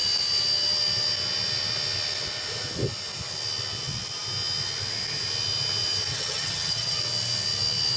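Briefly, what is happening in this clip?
WLToys V931 AS350 electric RC helicopter spooling up.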